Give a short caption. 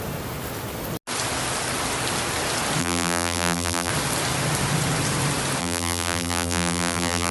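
Heavy tropical rain on a car's roof and windshield, heard from inside moving cars, as a steady hiss broken by abrupt cuts between clips.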